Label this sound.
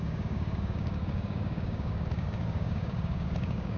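garden tractor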